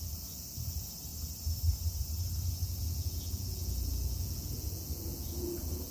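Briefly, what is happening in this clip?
A chorus of cicadas singing steadily.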